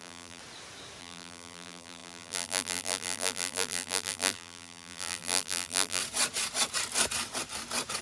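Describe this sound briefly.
Wooden-frame bow saw cutting through a tree branch in quick back-and-forth strokes, in several runs with short breaks.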